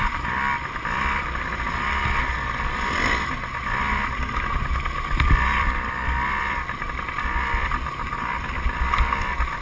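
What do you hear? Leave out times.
Dirt bike riding over a gravel trail, heard muffled through the camera's housing: a steady engine drone over wind rumble, with knocks from bumps in the track.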